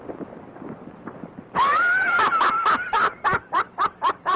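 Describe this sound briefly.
Horses galloping off, hooves clattering unevenly on hard ground.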